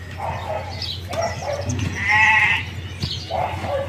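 An animal bleats once, a single call of under a second about halfway through, among scattered short bird chirps.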